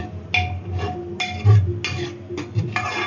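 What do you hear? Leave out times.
A spoon stirring and scraping masala in an aluminium pressure cooker, with repeated clinks and scrapes against the pot and a few louder strokes. The masala paste is being fried with a little added water.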